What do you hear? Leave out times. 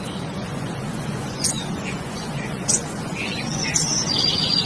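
Birds chirping.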